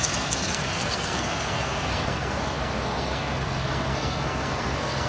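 Steady outdoor background noise with a low, steady hum that sets in about three and a half seconds in.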